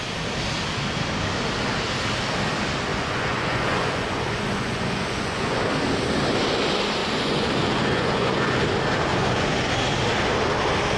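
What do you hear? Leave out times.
Jet engines of airliners taxiing.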